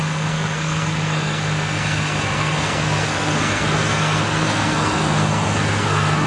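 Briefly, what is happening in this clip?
John Deere 8360R tractor's diesel engine running steadily under load while pulling a six-bottom rollover plow, growing louder as it comes closer.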